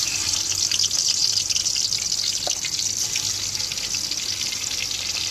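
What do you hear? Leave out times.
Pieces of fish sizzling and crackling in hot oil in a wok.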